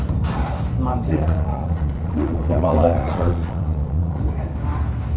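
Men straining and grunting during an arm-wrestling pull: a few short, strained vocal sounds, over a steady low hum.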